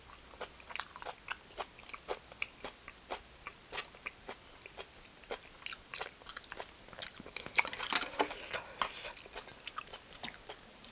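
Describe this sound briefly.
Close-miked chewing with many small crisp crunches, the sound of eating rice mixed with crunchy seasoned cucumber. The crunching is irregular.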